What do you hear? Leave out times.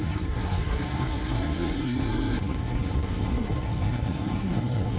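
Riding noise from a Honda CBR 600 sportbike at speed: steady wind rush over the engine.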